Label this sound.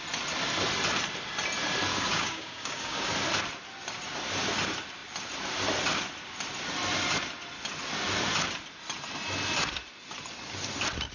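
paper cup machine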